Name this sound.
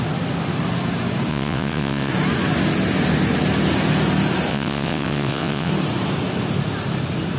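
traffic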